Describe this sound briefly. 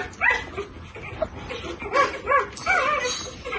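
Day-old puppy making short squeaks and whimpers while suckling from a feeding bottle.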